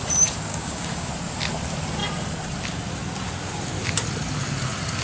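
Steady low rumble of street traffic, with a few faint clicks over it.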